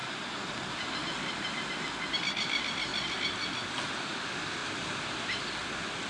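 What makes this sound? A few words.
animal call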